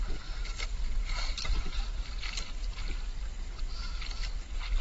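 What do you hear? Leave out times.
Water lapping against the hull and outrigger of a small drifting boat over a steady low rumble.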